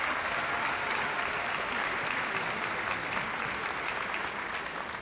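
Concert audience applauding steadily, slowly fading near the end.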